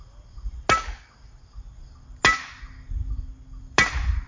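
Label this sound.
hammer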